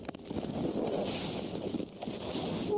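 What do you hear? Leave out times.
A loud hubbub of several voices talking and calling out over one another.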